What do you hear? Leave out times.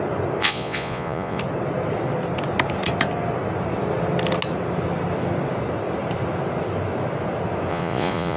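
Air rifle shot.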